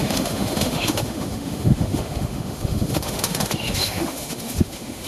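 White pigeons flapping their wings and scrambling about in a loft as they are chased to be caught, with scuffling and a few knocks on the loft floor.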